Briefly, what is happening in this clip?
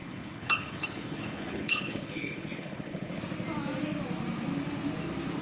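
Metal fork and spoon clinking against a ceramic soup bowl while cutting into bakso meatballs.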